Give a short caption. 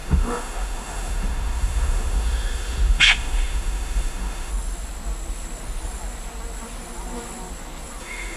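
Tropical forest ambience: a steady high-pitched insect drone and buzzing insects, arched calls from birds, and a yellow-rumped cacique calling at its nest hole.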